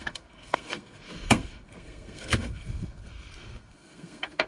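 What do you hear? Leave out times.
Hand ratchet wrench clicking in quick runs as a fastener is turned.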